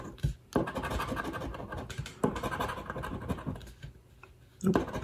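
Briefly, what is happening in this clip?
A coin-style scratcher scraping the latex coating off a paper scratch-off lottery ticket, in repeated short bouts of rasping strokes with brief pauses between. Many bouts begin with a sharp tap as the scratcher comes down on the card.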